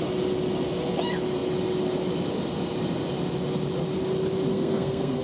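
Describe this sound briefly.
Airbus A319 jet engines running before takeoff, heard inside the cabin: a steady rumble with a constant hum-like tone.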